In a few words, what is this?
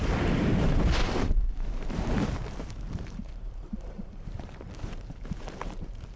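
microphone handling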